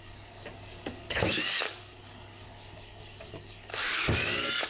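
Power drill boring holes through a 4L60 transmission separator plate, as the Transgo shift kit instructs: two short runs of the drill motor, about half a second a little over a second in, then about a second near the end.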